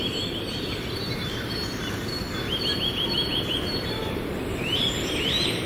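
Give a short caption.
Outdoor ambience: a steady low background rumble with small birds calling.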